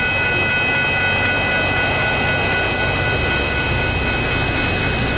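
Diesel freight locomotive approaching a level crossing at speed: a loud, steady engine drone with several steady high tones over it.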